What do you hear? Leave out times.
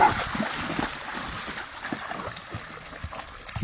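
Young cane corso dogs wading and splashing through shallow river water: uneven churning and slapping of water, with many short low splashes.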